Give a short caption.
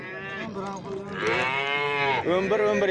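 Cattle mooing repeatedly: about five drawn-out, arching calls.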